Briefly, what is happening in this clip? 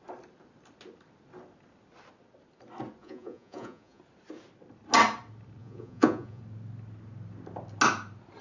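A stiff hand scraper is pushed in quick repeated strokes over the old wood at the top of a cabinet, scraping the surface clean. A few sharp cracks come first, as old nails are levered out of the wood with end nippers.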